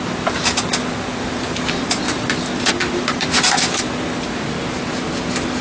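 Small screwdriver tip clicking and scraping lightly against the aluminium crankcase as excess gasket sealant is worked off the joint face. There is a scatter of light clicks over the first four seconds, then only a faint steady hum.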